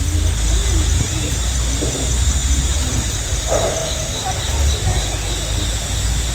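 Steady high-pitched insect chirring, with a low rumble underneath and a faint short sound about four seconds in.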